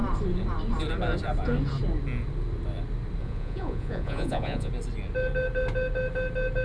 Wenhu Line, Taipei City - MRT inside
Zhongshan District, Taipei City, Taiwan, 9 November